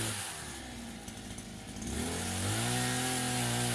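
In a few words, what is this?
pole chainsaw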